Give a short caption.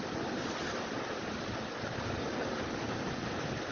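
Waterfall pouring into a rock pool: a continuous, even rush of falling water.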